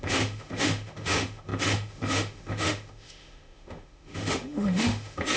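A whole lemon rubbed up and down on a stainless-steel box grater, zesting the rind: rasping strokes about two a second, stopping for about a second and a half midway, then starting again.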